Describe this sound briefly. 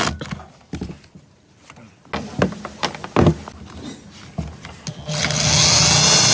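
Electric drill-driver turning out screws from a saw's plastic handle. There are short clicks and brief bursts of the motor.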